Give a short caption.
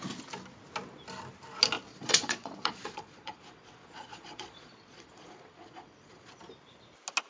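Wire brush scrubbing rust off the brake line fitting and banjo bolt at the rear caliper: scattered scraping strokes.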